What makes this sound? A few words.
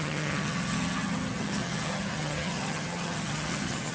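SUV engine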